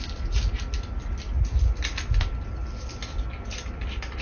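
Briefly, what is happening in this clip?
Scattered small clicks and taps of a wristwatch and its metal bracelet being handled, with a few louder knocks.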